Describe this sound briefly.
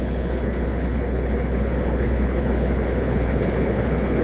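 Cabin noise inside an ATR 72-200 turboprop airliner on its descent to land: a steady drone of its Pratt & Whitney PW124 turboprops and propellers over rushing airflow, with a strong low propeller hum underneath.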